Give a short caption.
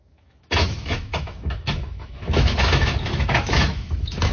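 Handling noise as a mortuary cot is pushed into the back of a cargo van.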